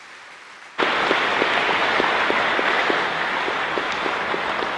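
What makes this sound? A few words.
applause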